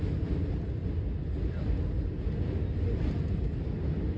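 Steady low rumble of a New York City Q subway train running, heard from inside the car.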